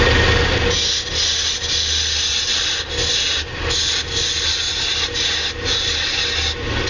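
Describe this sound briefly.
A Robust wood lathe running, with a turning tool cutting a spinning maple burl finial: a steady hum under the scraping hiss of the cut.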